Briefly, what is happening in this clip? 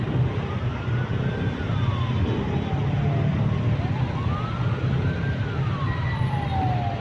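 An emergency-vehicle siren wailing.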